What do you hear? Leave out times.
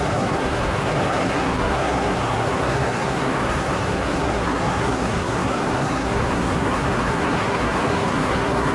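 Steady street traffic noise.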